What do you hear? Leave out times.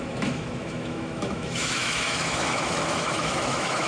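Hot oil in a commercial deep fryer sizzling hard as a basket of ice cubes goes in, the water flashing to steam.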